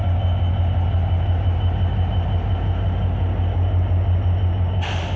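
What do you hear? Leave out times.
EMD GT42ACL diesel-electric locomotive pulling away with a passenger train.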